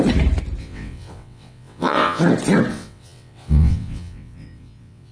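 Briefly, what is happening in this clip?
Puppy barking.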